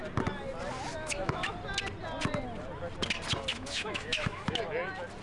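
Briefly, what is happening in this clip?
A basketball being dribbled on an outdoor hard court, a run of sharp bounces, with the voices of players and onlookers around it.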